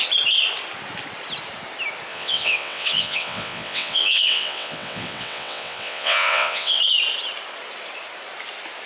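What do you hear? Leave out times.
A bird calling over and over.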